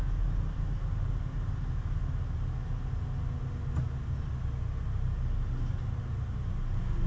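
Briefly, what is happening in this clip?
Cabin sound of a Scania CN280UB city bus on the move: a steady low rumble from its 9.3-litre, 280 hp Scania DC9 diesel and the running gear.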